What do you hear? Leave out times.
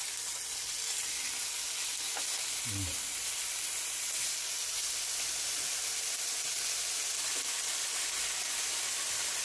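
Beef steaks sizzling in a hot nonstick frying pan just after being turned over: a steady hiss with a few light clicks.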